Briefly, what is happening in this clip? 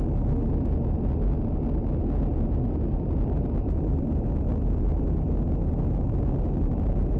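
Steady rumble of a car's tyres and engine at highway speed, about 80 to 90 km/h, heard inside the cabin.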